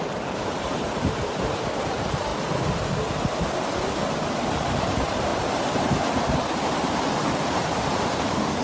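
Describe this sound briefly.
Canal water pouring and churning through a brick-lined outlet where a small canal branches off the main canal. It is a steady, very loud rush of water.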